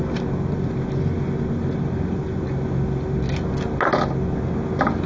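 Small wired LED and resistor parts and tools being handled on a workbench: light clicks and taps, with one sharp louder click about three and a half seconds in and a few small ticks after it, over a steady low room hum.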